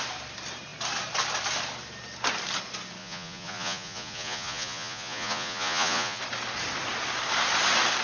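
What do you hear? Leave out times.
Crushed aluminum cans clattering into a steel hopper as bags of them are emptied, and rattling up a conveyor belt. The machinery gives a steady low hum underneath, and the clatter comes in heavier surges as each bag is tipped.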